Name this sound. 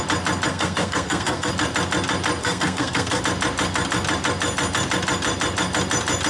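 hydraulic breaker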